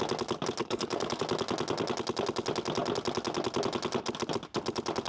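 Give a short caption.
A DLX Luxe IDOL electropneumatic paintball marker running on compressed air and firing long, rapid strings of shots. It is emptying a whole pod of paint as part of an efficiency test.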